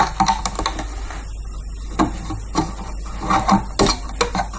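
Irregular light clicks and taps of fingers and a rubber band against the plastic pins of a rubber band loom, as a single band is stretched and wrapped around a pin.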